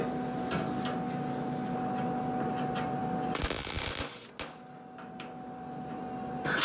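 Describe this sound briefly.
110 V Lincoln MIG welder laying tack welds on sheet steel.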